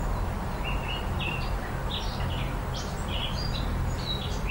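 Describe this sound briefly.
Birds twittering in rapid runs of short high chirps, in three spells.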